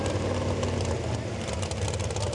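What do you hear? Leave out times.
Supercharged engine of a 4x4 pulling truck at high revs.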